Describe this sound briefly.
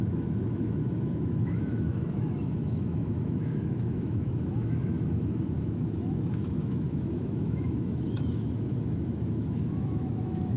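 Steady low cabin noise of a jet airliner in flight, heard from a window seat, with faint voices now and then.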